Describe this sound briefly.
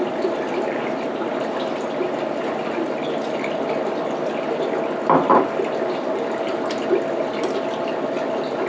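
Steady rushing background noise with a constant low hum.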